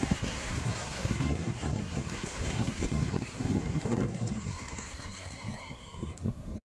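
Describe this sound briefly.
Wind buffeting the microphone in a low, uneven rumble, over the running of battery-powered LEGO trains on plastic track.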